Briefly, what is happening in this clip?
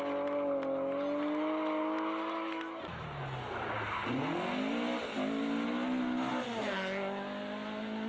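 Rear-wheel-drive rally car engines revving hard in turn, climbing and dropping in pitch again and again through gear changes and lifts, with tyres squealing.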